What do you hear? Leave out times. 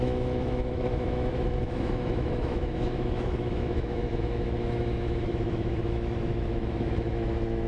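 Sport motorcycle engine running steadily while cruising, heard from the rider's position with wind noise over the microphone.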